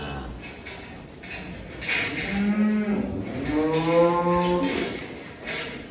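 Cattle mooing: one low moo starts about two seconds in, rises, and holds for a second or so before stopping, amid breathy noise in the shed.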